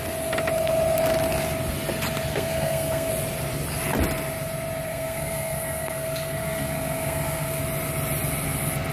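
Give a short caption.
Vehicle engine idling steadily, heard from inside the cab, with a steady higher hum over it. A couple of sharp knocks break in.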